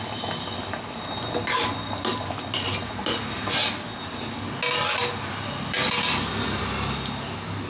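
Metal ladle stirring thick cooked moong dal in a metal pot, clinking and scraping against the pot's sides and bottom in a series of irregular knocks, loudest about five and six seconds in.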